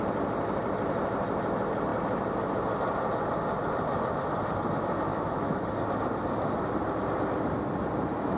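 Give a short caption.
InterCity 125 HST pulling away: the Class 43 power car's diesel engine runs steadily while the Mark 3 coaches roll past on the rails.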